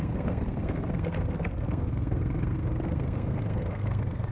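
Royal Enfield Himalayan's 411 cc single-cylinder engine running steadily at low speed on a rough gravel track, with light clatter from the stones and suspension.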